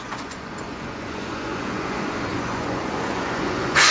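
Road traffic noise, a passing vehicle's rumble growing slowly louder, with no engine pulses close by.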